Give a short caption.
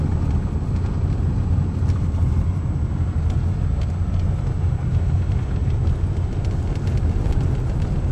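Car driving up an unpaved gravel road, heard from inside the cabin: a steady low rumble of engine and tyres on the dirt surface.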